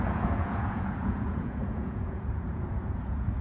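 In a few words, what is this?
ambient noise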